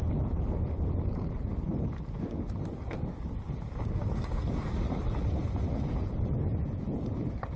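Mountain bike descending fast on a leaf-covered dirt trail: steady rumbling wind buffeting the camera microphone, mixed with the tyres rolling over the trail. A brief high note sounds about seven and a half seconds in.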